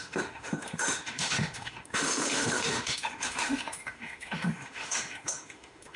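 A boxer eating kibble from a stainless steel bowl: irregular crunching and chomping with clinks against the metal bowl, and a denser stretch of noisy snuffling or scraping about two seconds in.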